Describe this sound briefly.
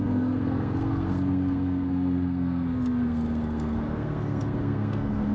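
BMW Z4 Clubsport's engine heard from inside the cabin at track speed.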